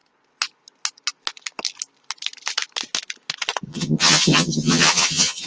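Clear plastic bags of diamond painting drills being handled: scattered crinkles and clicks, turning into denser, louder crinkling about three and a half seconds in.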